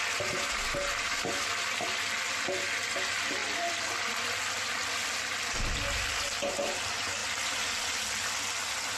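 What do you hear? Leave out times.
Chicken pieces and freshly added grated tomato sizzling hard in hot oil in a wok, with a few knocks of a wooden spatula against the pan while stirring.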